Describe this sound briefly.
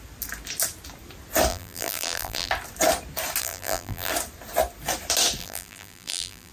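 Hands kneading and stretching slime, giving irregular sticky clicks, crackles and squelchy pops.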